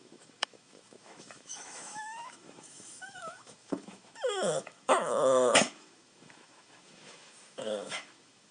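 A Bichon Frise dog whining and crying in a string of high, wavering calls, the loudest and longest about five seconds in and a shorter one near the end. A single sharp click comes about half a second in.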